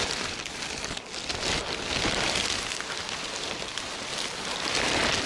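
Plastic bag crinkling and rustling as it is handled, a dense run of crackles that swells several times, mixed with ferns and tall grass brushing past.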